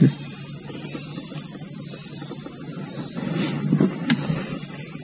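Steady, high-pitched chorus of insects: an unbroken shrill drone.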